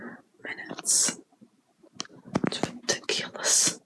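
A person whispering in short breathy phrases, with a few sharp clicks about two and a half seconds in.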